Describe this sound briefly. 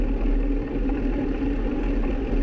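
Steady travel noise from a moving action camera: wind rumbling on the microphone over an even drone with a steady low hum, without a break.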